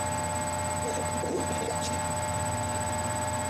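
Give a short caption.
Domestic cat coughing.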